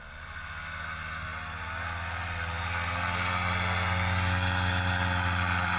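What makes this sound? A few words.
paramotor engine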